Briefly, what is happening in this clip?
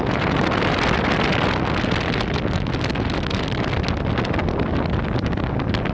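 Wind buffeting the microphone aboard a moving boat, a steady rushing noise with the boat's engine and churning water underneath.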